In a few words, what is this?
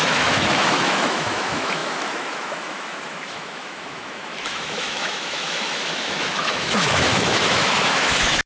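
surf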